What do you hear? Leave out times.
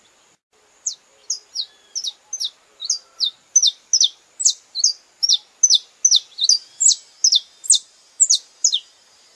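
Saffron finch (canário-da-terra) singing.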